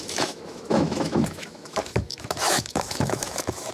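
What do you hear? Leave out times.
Packaging of 2011 Prime Signatures football card boxes being torn open and crinkled by hand: a steady run of irregular crackles, rustles and tearing noises.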